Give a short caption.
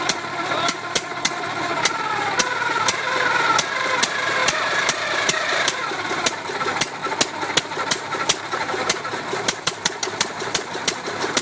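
1.5 hp Sattley hit-and-miss engine firing under its own power: sharp, loud exhaust pops coming irregularly, sometimes spaced out and sometimes in quick bunches. The engine only runs in short bursts and won't stay running, a fault the owner means to cure by replacing the ignition condenser.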